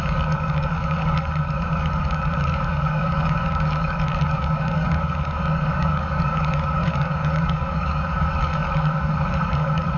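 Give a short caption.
Steady wind rush and road rumble picked up by an action camera mounted under the handlebars of a road bike while riding along, with a strong low rumble throughout.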